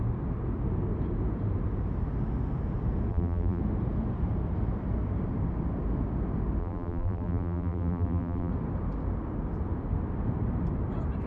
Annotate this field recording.
V chrámu sv. Bartoloměje, na věži a na náměstí.